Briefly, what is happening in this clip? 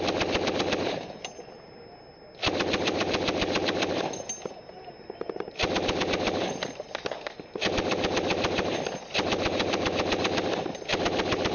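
Machine-gun fire: long bursts of rapid automatic fire, one after another with short breaks between. Some bursts are close and loud, and quieter firing runs on between them.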